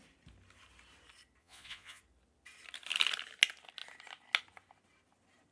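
Handling noise as a mechanical keyboard is lifted and turned over onto a cloth desk mat: rustling and sliding, loudest about halfway through, with two sharp knocks of the keyboard's metal case near the middle.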